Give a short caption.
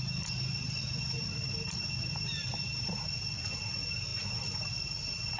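Insects chirring outdoors in a steady, unbroken high drone, with a few faint clicks and chirps.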